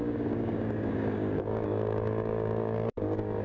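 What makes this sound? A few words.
motorcycle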